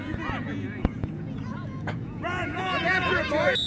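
Excited shouting voices of spectators at a youth lacrosse game, with a single sharp clack about a second in. The shouting swells in the second half and cuts off suddenly near the end.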